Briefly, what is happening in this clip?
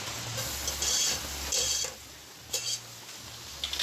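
Chopped chicken sizzling as it fries in a hot aluminium pot, with a few sharp clinks of a knife against the pot and board.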